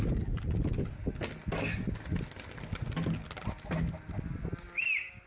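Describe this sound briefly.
Goats bleating.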